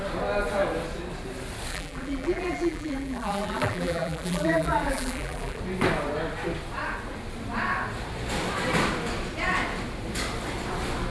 Jingmei St., Wenshan Dist., Taipei City - Traditional markets